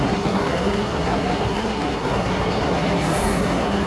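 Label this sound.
train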